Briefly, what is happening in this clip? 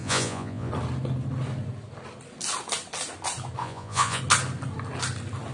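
Crisp fuchka (pani puri) shells cracking and crunching in short, sharp cracks.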